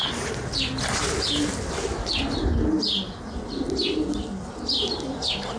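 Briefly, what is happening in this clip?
Birds in the background.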